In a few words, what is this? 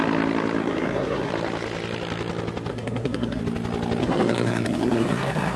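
engine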